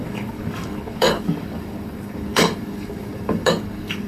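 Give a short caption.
Metal spoons clinking and scraping against a shared dinner plate as two people scoop rice and stew.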